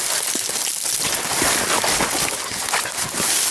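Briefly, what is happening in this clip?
Dry brush, twigs and leaf litter rustling and crackling underfoot as someone pushes through scrubby undergrowth.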